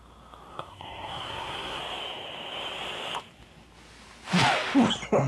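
A long draw on a rebuildable dripping atomizer (Wasp Nano): a steady airy hiss of air pulled through the device for about two and a half seconds. Then three hard coughs in quick succession near the end, from a harsh hit of the heavily cooled vapour.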